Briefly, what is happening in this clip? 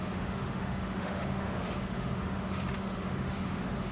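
Steady low drone of a running engine with an even hum, under the faint chatter of people.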